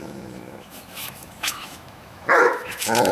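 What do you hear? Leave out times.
Irish wolfhound barking at another dog to get it to play.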